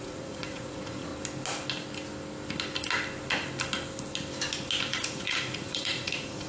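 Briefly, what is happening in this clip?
Mustard seeds frying in hot coconut oil in a clay pot, sizzling and popping.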